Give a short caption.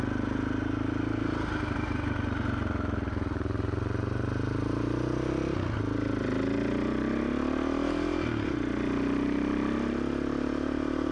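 CCM 604 E supermoto's single-cylinder engine running on the move.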